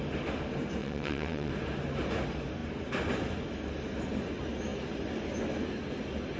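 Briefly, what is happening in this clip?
81-717/714 metro train running at speed through a tunnel, heard from inside the car: a steady rumble with occasional wheel clacks over the rail joints.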